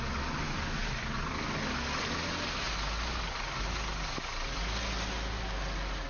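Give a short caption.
Vehicle engine running, its note wavering up and down.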